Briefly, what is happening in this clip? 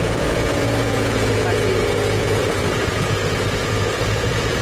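Engine of an open-topped 4x4 running as it drives along an unpaved farm track.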